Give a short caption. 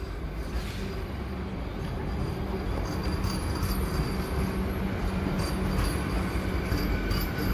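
Vande Bharat Express electric train rolling along the platform.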